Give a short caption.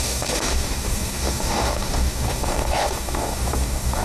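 Plastic shrink wrap being torn and crinkled off a sealed trading-card box, with scattered clicks and taps as the cardboard box is handled.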